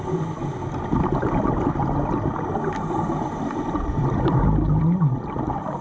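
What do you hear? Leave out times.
Underwater sound of scuba breathing.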